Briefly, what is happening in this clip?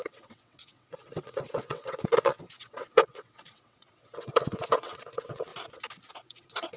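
Hand screwdriver driving the mounting screws of a speaker driver into a plastic speaker housing: several runs of rapid clicking and grating as each screw turns, with short pauses between.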